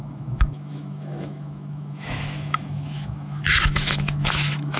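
Clicks and rustling as a hand handles an electro-mechanical pinball relay and its bundled wiring, with a sharp click about half a second in and a busier run of clicks and rustle near the end. A steady low hum runs underneath.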